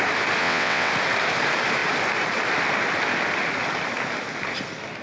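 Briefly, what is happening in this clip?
Arena crowd applauding after a point won by the home player.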